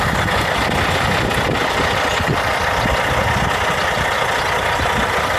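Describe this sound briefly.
Caterpillar C15 inline-six diesel of a 2007 Kenworth T600 tractor idling steadily.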